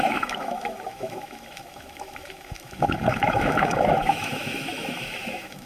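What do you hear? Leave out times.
Diver breathing through a scuba regulator underwater.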